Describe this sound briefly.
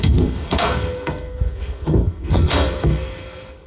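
An interior door opened by its lever handle: the latch clicks and the door rattles and swings, with handling noise.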